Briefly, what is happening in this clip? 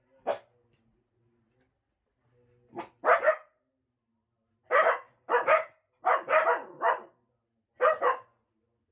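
Cocker spaniels barking in short barks, singly and in quick runs of two or three.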